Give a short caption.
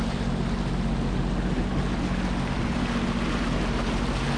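2021 Sea-Doo GTX 170 personal watercraft running at a steady low speed, its engine a constant low drone, with water splashing along the hull and wind buffeting the microphone.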